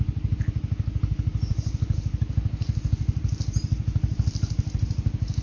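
Low, steady engine throb with a rapid, even pulse that does not change. A single sharp click comes near the end.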